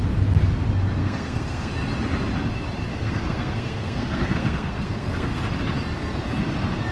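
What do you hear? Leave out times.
Freight train passing.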